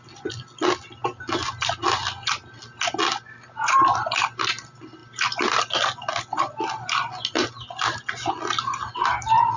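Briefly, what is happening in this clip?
Close-up chewing and crunching of crispy fried pork belly (lechon kawali), with many sharp crackles and wet mouth clicks.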